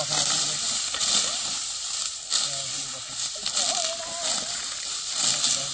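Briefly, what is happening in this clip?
Dry, ripe wheat stalks rustling and crackling as they are cut and gathered by hand in continual quick handfuls.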